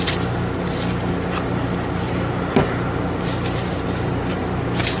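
Handling of stamped cross-stitch fabric and a plastic floss card: a few faint rustles and one sharp tap a little under three seconds in, over a steady low hum.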